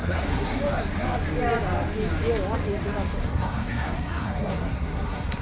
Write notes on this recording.
Traffic Sound, Birdsong, Morning elderly and greengrocer